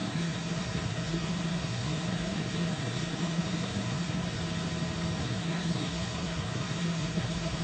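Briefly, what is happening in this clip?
Steady, unbroken drone of helicopter engine and rotor noise, with a strong low hum and no changes.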